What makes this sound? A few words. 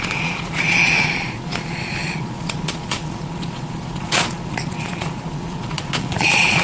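packaging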